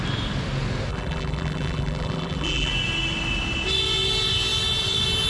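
Busy road traffic rumbling steadily, with two vehicle horns held back to back about halfway through, each for around a second and a half, the second higher-pitched.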